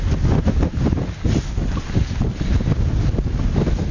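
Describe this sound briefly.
Strong wind in a mountain snowstorm buffeting the camera's microphone.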